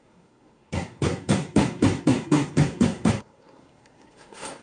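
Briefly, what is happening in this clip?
Hands working a CRT television's chassis and circuit board.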